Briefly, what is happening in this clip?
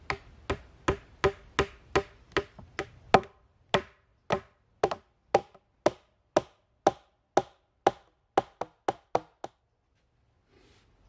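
Hammer blows driving a nail into the joint of a wooden post and crossbar.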